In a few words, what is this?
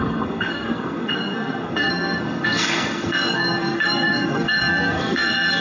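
train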